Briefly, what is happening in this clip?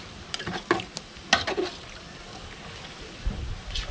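Metal spoon stirring fish stew in a large aluminium pot, clinking and scraping against the pot at irregular moments, over a steady sizzle from the pot.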